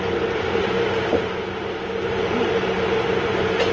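Steady machinery hum of a ship's interior, with two held tones over a constant noise. A single knock comes about a third of the way in.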